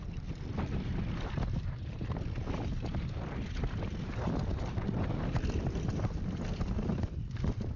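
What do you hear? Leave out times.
Wind buffeting the handlebar-mounted action camera's microphone as a downhill mountain bike runs fast down a rocky dirt trail, with frequent knocks and rattles from the bike over the rough ground.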